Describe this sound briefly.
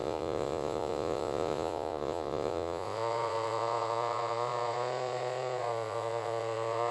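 Vintage 68cc Lombard two-stroke chainsaw running hard while cutting through a log.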